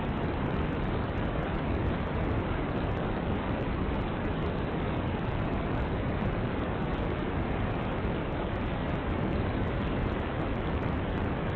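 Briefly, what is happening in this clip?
Loud, steady white-noise hiss from an analog FPV video receiver that has lost the drone's signal, cutting in suddenly and running evenly with no other sound in it.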